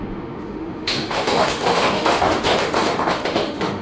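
A small group of people clapping their hands, starting suddenly about a second in and stopping near the end.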